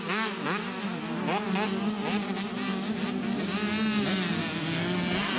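Two-stroke 85cc motocross bikes racing, their high-pitched engines buzzing and revving up through the gears in repeated rising whines, several overlapping.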